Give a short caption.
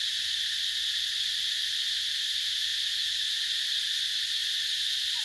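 A steady, high-pitched drone from a chorus of insects.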